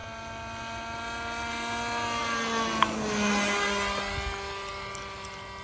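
Electric motor and pusher propeller of a homemade V-tail FPV plane flying past: a steady whine that swells as it approaches, drops in pitch as it passes about two and a half to three and a half seconds in, then fades away. A single sharp tick sounds just before the peak.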